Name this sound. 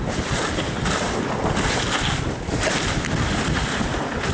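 dog sled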